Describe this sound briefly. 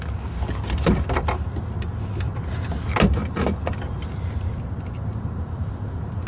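Steady low hum inside a parked car, with a few sharp clicks and small knocks of handling things in the cabin.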